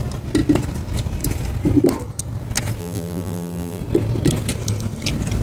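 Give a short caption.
Irregular light clicks and taps of small metal parts handled on a VW AP aluminium cylinder head as valve stem seals are pressed onto the valve stems by hand.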